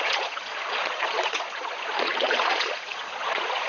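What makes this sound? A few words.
kayak paddle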